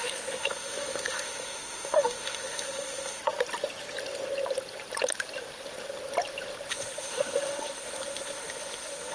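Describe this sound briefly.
Muffled water sound heard by a camera underwater.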